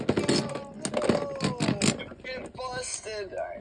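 Beyblade spinning tops striking each other and the plastic stadium in a run of sharp clicks, thickest in the first two seconds, under low voices.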